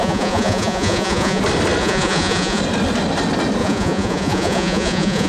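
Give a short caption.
Freight cars of a long mixed freight train rolling past close by, steel wheels running on the rails in a loud, steady rumble.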